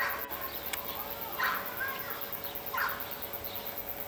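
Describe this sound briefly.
Ducks calling with short quacks, about five of them spread through, over a steady faint hum.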